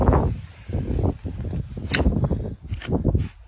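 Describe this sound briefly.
A goat's hide being pulled back and cut free from the carcass with a knife: irregular rustling and scraping with a few sharp clicks.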